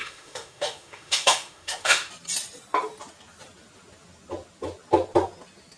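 Dishes and utensils clinking and clattering as they are handled, in a string of irregular knocks, loudest about one and a half seconds in and again around five seconds in.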